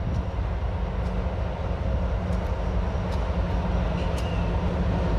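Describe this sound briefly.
Norfolk Southern freight train's diesel locomotives approaching, the engines running with a steady low rumble that grows louder as they near.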